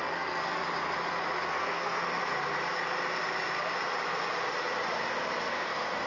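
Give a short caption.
Diesel engine of the JR Kyushu Hayato no Kaze railcar running steadily at idle, a dense, even engine noise.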